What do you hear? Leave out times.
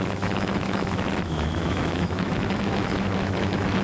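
DJI Phantom 2 quadcopter's motors and propellers running in steady flight, a loud, even hum with wind buffeting the microphone of the GoPro Hero 3+ slung beneath it.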